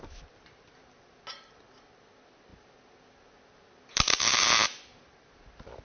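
A single short welding tack on the steel headache rack's gusset: a bit under a second of crackling, buzzing arc noise, locking in the third tack once the rack is square. Before it come a faint knock and a light metal clink.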